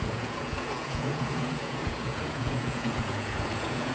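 Hornby OO gauge model of the A1 steam locomotive Tornado running along the track with its coaches: a steady motor hum with short clicks about twice a second from the wheels on the rails.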